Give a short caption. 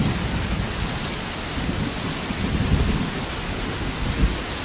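Heavy rain falling steadily, with low rolls of thunder.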